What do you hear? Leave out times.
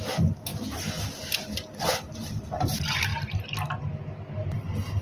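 Dry seviyan (vermicelli) being stirred and roasted in ghee in a pan with a spatula.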